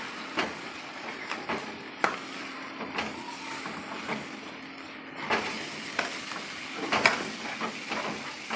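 A spatula stirring chunks of goat meat in a stainless steel pot, scraping and knocking irregularly against the metal over a steady sizzle as the meat browns. The knocks come thicker in the second half.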